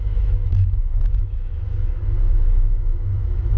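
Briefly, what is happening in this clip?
A car driving along a road, heard as a steady low rumble of road and wind noise.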